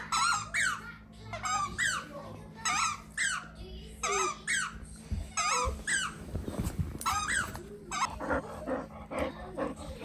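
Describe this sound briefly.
A young child's high-pitched yips and squeals in imitation of a dog, short rising-and-falling calls repeated again and again, with a laugh or two.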